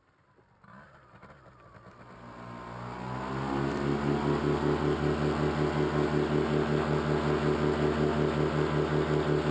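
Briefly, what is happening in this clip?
Top 80 two-stroke paramotor engine and propeller on a ground run-up.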